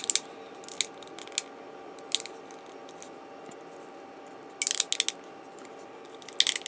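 Small plastic model-kit parts being handled and pressed together by hand, giving irregular clusters of sharp little clicks. A faint steady hum runs underneath.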